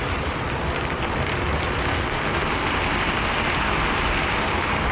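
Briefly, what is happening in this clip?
Rain beating on a roof: a steady hiss of rainfall with scattered sharper ticks of individual drops.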